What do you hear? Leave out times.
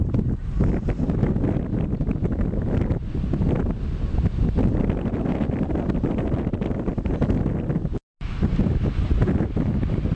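Loud wind buffeting the microphone.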